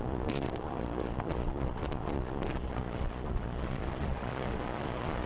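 Wind buffeting the microphone: a steady, fairly loud low rumble with small irregular gusts.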